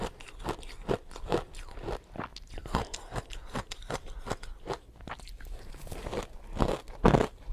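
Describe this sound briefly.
Close-up crunching and chewing of powdery ice coated in matcha powder, rapid crackling bites without pause, with a spoon scraping through the ice in a glass dish.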